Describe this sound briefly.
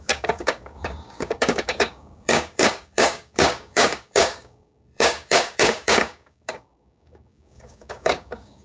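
A hammer tapping the plastic wheel height adjuster of a Dirt Devil Dynamite Plus upright vacuum to knock it back into its seat. The sharp taps come in quick groups of two to four with short pauses between.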